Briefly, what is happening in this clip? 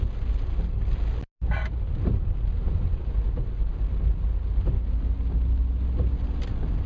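Steady low rumble of a car driving on a rain-soaked road, heard from inside the cabin, with the hiss of tyres on wet tarmac and rain on the windscreen.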